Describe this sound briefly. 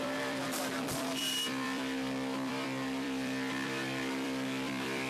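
Punk band playing live, recorded loud and distorted: a distorted guitar chord held and ringing.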